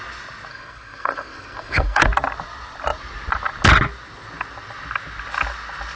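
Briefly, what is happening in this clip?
Close clatter and footsteps of a player moving with a rifle: irregular clicks and knocks.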